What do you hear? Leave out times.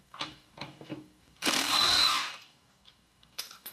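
Cordless impact wrench run in reverse, hammering a wheel's lug nuts loose.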